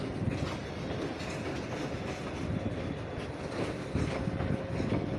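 Open-top freight wagons of a goods train rolling past: a steady rumble of steel wheels on the rails with repeated clicks as the bogies run over the rail joints.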